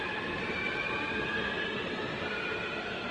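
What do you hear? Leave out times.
Taipei Metro Circular Line train pulling into an elevated station behind platform screen doors.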